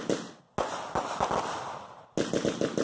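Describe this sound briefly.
Consumer aerial fireworks going off.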